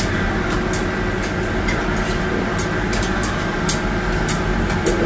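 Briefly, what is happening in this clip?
Steady background hum with many scattered, irregular sharp high-pitched ticks.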